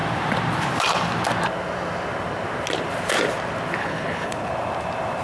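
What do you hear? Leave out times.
Softball bat striking pitched softballs.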